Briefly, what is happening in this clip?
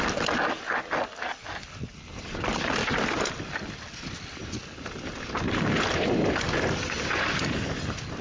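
Mountain bike descending a dry dirt and rock trail at speed: tyres running over dirt and stone, with a steady run of knocks and clatter from the bike over bumps and rocks, swelling and easing with the terrain.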